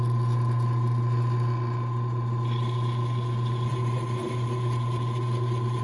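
Drill press motor running steadily at its lowest speed, spinning a steel tube against a hacksaw blade that slowly cuts a sleeve off it. It makes a steady low hum with a constant higher whine.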